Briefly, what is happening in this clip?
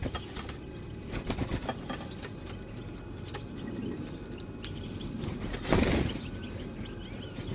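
European goldfinches at a window seed feeder: a few short high chirps with light taps and wing flutters as the birds land and feed, over a low steady rumble.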